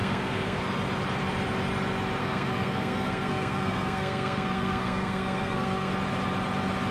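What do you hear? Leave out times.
Diesel engine of a Cat 120 motor grader running steadily under load while it spreads gravel.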